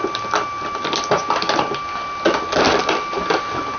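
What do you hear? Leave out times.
Packaging being handled as a cardboard toy box is opened.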